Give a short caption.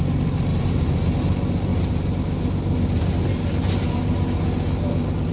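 Solaris Urbino 10 III city bus heard from inside while driving: a steady engine drone, with small rattles and clicks now and then.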